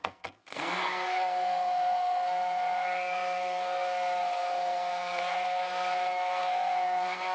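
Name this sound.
stick blender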